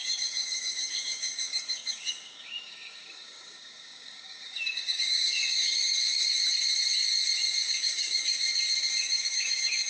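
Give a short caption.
Cicadas singing.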